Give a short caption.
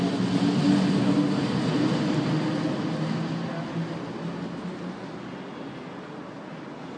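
A SkyTrain rapid-transit train passing at the station.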